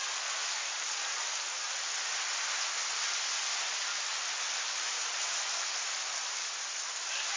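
Heavy rain pouring on a pop-up gazebo canopy overhead during a thunderstorm: a loud, dense, steady hiss.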